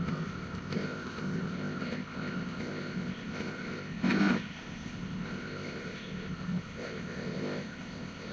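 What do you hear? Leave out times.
Honda CRF250R four-stroke single-cylinder dirt bike engine running under throttle while riding.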